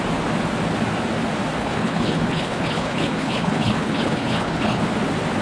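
Steady rushing noise of running water, with a bird giving a run of about nine short high notes, about three a second, in the middle.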